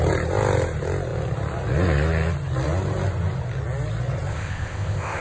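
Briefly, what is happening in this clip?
Enduro motorcycle engines revving on a muddy forest trail: one bike passes close, and its revs rise and fall again and again as the rider works the throttle, with other bikes overlapping.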